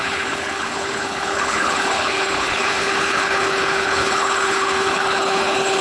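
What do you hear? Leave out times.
Homemade RC jet boat's twin electric ducted fans running with a steady whine over rushing air.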